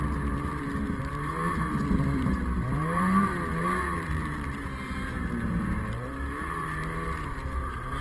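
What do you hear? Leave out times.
Snowmobile engine revving up and down as the sled pulls through deep powder, its pitch rising and falling again and again.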